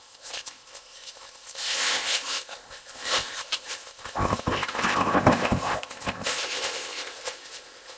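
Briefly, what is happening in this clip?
Rustling of dry leaf litter and a woven plastic sack as fallen palm fruits are gathered by hand and put into the sack.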